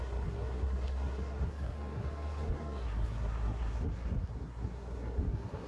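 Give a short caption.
Wind buffeting the microphone on the open top deck of a moving bus, over the bus's low rumble.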